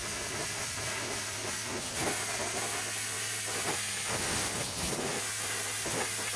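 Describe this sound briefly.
Pressure washer lance jetting water onto wooden decking.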